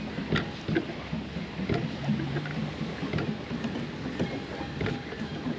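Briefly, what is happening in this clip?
Plastic pedal boat under way: its paddle wheel churns and splashes the water steadily, with irregular knocks and clicks throughout.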